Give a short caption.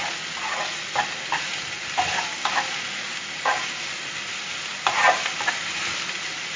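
Diced onions sizzling in hot coconut oil in a nonstick pan while being sautéed, with a wooden spatula stirring and scraping through them in short, irregular strokes over a steady frying hiss.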